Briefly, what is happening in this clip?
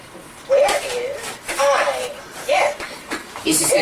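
Indistinct voices talking quietly, with scattered rustles and knocks.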